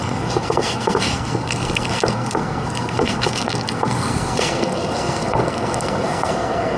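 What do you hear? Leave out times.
Long slicing knife cutting through sauce-glazed pork spare ribs on a wooden cutting board: a quick run of sharp knocks as the blade meets the board, thinning to a few scattered knocks.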